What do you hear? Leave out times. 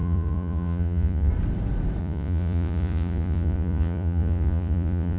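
Cabin noise of a Boeing 737-800 landing, heard from a window seat over the wing: a steady engine hum on short final.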